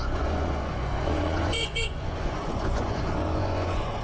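Motorcycle riding along a rough dirt road with a steady low rumble. About one and a half seconds in, a horn beeps twice in quick succession.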